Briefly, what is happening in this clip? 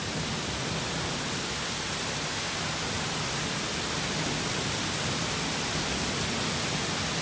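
Steady, even hiss of heavy rain in a thunderstorm, with no distinct thunderclap.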